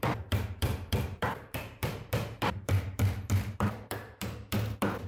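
A hammer drives small nails through the thin fibreboard back panel of a chest of drawers, with a steady run of strikes, about three a second.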